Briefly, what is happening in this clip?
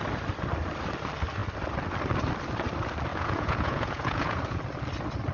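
Polaris RZR side-by-side's engine running steadily under way on a dirt trail.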